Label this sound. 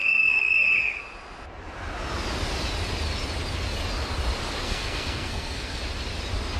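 train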